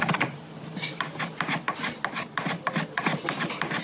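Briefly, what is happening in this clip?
Veritas skew block plane shaving laminated walnut-and-maple veneer splines flush with the sides of a curly maple box.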